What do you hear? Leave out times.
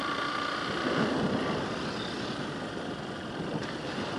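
Motorcycle engine running under way, with wind rushing over the handlebar-mounted camera's microphone.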